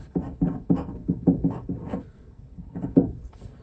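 Glass dip pen scratching on paper as a word is written: a run of short, faint strokes, several a second, with a brief pause a little past halfway before the last few strokes.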